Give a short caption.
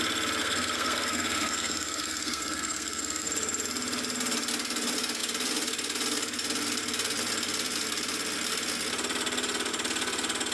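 Sieg X2.7L milling machine face-milling an annealed cold-rolled steel block with a homemade insert face mill.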